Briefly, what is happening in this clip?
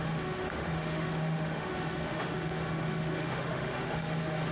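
Steady drone inside the cabin of an Airbus A340-300 taxiing, its CFM56 engines running at low taxi power with a constant low hum.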